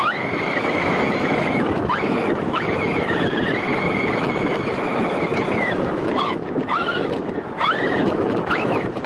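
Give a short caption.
Radio-controlled monster truck driving over snow: its motor whines up and down in pitch as it speeds up and slows, over a steady rush of drivetrain and tyre noise.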